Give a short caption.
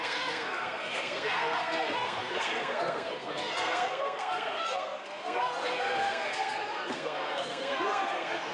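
Basketball dribbling and bouncing on a hardwood gym floor during live play, amid constant overlapping shouts and chatter from players, benches and spectators in a large, echoing gym.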